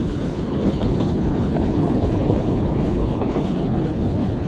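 A steady rush of wind buffeting an action camera's microphone, mixed with ocean surf washing over a rock ledge.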